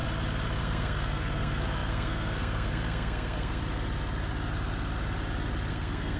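An engine running steadily at an even speed, with no revving or change in pitch.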